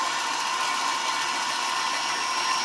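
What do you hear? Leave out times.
Bandsaw with a half-inch, 4-tooth skip-tooth blade running steadily and cutting through a piece of poplar, slightly louder as the blade enters the wood.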